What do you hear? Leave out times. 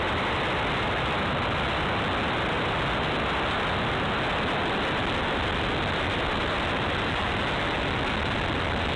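Loud, steady rushing noise from an RC plane in flight, picked up onboard, unchanging throughout, with a faint whine running through it.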